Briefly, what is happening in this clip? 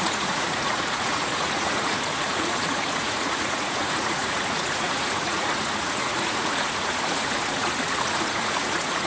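Shallow stream flowing over stones: a steady, unbroken babble of running water.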